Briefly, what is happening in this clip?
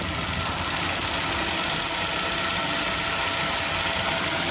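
Steady hum and hiss of workshop machinery running.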